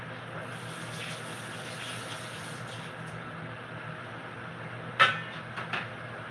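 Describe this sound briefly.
Kitchen work over a steady low hum.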